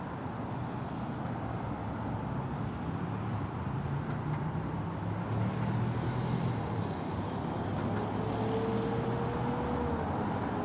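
City street traffic: cars driving through an intersection, engines running and tyres on asphalt, growing a little louder midway, with a brief faint whine about eight and a half seconds in.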